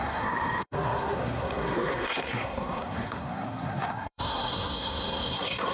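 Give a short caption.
Skateboard wheels rolling over rough parking-lot asphalt, broken by sharp clacks of the board popping and landing.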